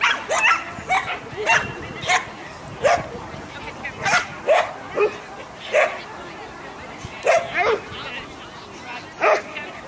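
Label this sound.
dog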